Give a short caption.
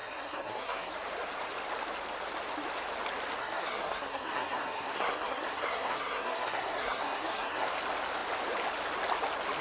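Rushing water of a shallow, rocky creek.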